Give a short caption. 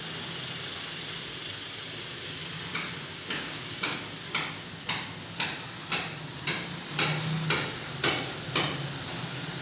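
Mason's trowel knocking and scraping during tile setting.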